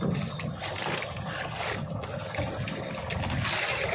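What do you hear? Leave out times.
Sea water splashing and sloshing against the side of a small outrigger boat as a handline catch is worked at the surface.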